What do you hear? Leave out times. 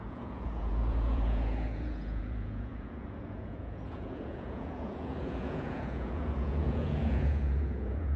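Road traffic passing close by on a busy multi-lane road.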